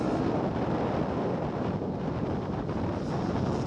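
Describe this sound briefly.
Motocross bike engine heard from on board, revving up and falling back as the rider works the throttle and shifts through the gears, with wind and ground noise underneath.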